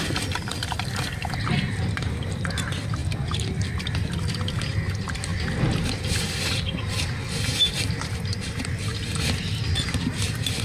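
A metal spatula pressing boiled taro stems against a plastic colander, squeezing the cooking water out with soft squelching, dripping and scattered small clicks of metal on plastic.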